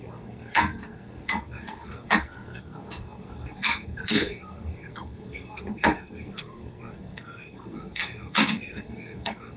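A screwdriver driving screws into a ceiling fan's motor hub, making irregular sharp clicks with short quiet gaps, the two loudest about three and a half seconds in.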